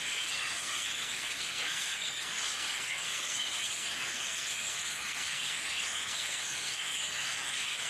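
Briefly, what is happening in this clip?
Large flock of blackbirds calling together from bare trees: a dense, steady chorus of many overlapping high-pitched calls.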